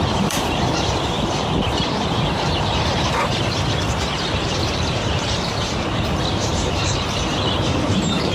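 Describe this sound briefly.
Aviary ambience.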